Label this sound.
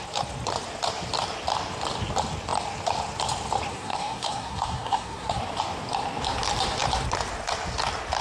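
horse hooves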